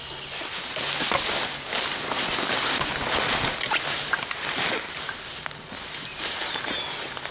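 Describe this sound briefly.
Footsteps swishing through tall grass.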